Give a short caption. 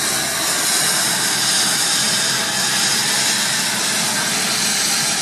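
Diesel engines of a Claas Lexion combine harvester and a Terberg 10x4 grain truck running steadily.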